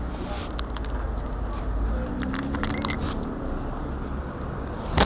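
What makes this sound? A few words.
traffic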